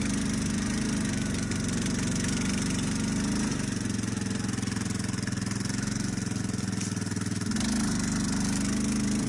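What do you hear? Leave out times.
ATV (quad bike) engine running under way, steady, with its pitch rising and falling a little now and then as the throttle changes.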